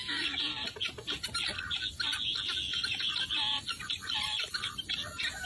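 Flock of helmeted guineafowl giving harsh, rapid, repeated alarm calls at a snake they have surrounded, a warning that a predator is present. One long, slightly falling call comes near the end.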